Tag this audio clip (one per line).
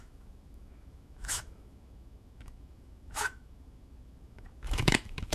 creak
foley
handle
mask
rubber
silicone
slip
squeak
stretch
water